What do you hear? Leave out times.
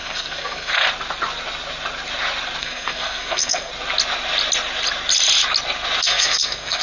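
Outdoor ambience at a waterhole: small birds giving many short, high-pitched chirps over a steady background hiss.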